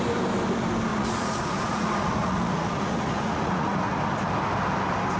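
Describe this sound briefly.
Comeng electric suburban train running past close by and slowing into the station: a steady rumble of wheels on the rails with a traction-motor whine that falls in pitch as it slows.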